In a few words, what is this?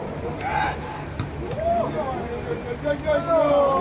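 shouting voices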